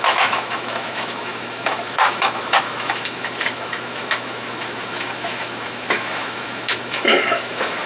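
Scattered light clicks and rustles of hands handling a plastic tree topper and its cable on an artificial tree, with one sharper click about two seconds in.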